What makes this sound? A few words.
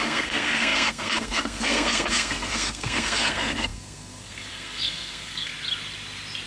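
bird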